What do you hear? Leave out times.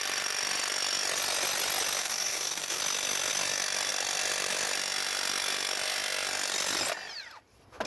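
Makita DHR400 36-volt cordless SDS-Max hammer breaking into the ground.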